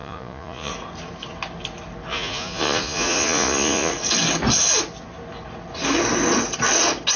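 Loud sucking slurps as beef bone marrow is drawn out of a hollow bone section, in two long pulls: one starting about two and a half seconds in, the other about five and a half seconds in.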